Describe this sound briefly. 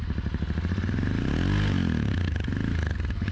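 2019 Royal Enfield Continental GT 650's air-oil-cooled 648 cc parallel twin (270° crank) heard close at its stock chrome silencer: idling steadily.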